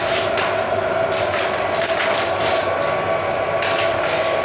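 Small electric motor and gears of a remote-controlled camera pan head running, with a steady whine and irregular ticking and clicking as it turns the camcorder.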